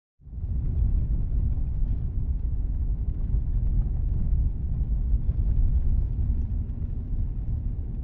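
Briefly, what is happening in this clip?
Car interior ambience: a steady low rumble heard from inside the cabin.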